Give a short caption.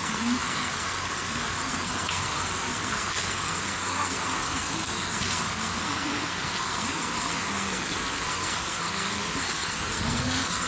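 Insects trilling outdoors.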